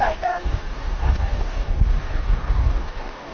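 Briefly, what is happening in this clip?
Wind buffeting the microphone in a low rumble, with footsteps on wooden pier planks and a few short high-pitched vocal sounds from a toddler.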